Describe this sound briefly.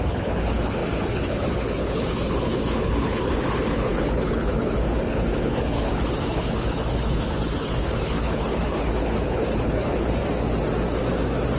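Steady, high-pitched chorus of insects such as crickets droning without pause, with a low rumble underneath.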